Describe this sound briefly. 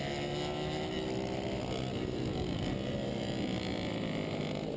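Onboard sound of a pit bike's YX140 single-cylinder four-stroke engine at race pace. It revs hard up through the gears and backs off into the corners, again and again.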